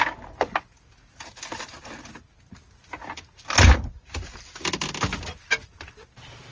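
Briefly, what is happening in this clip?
Someone moving about inside a small camper van.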